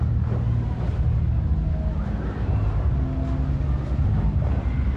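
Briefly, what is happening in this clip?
Wave-pool ambience: churning water and a steady low hum, with scattered distant shouts of swimmers.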